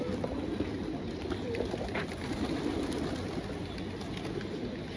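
A large flock of feral pigeons cooing in a steady, dense murmur, with wings flapping here and there as birds take off and land.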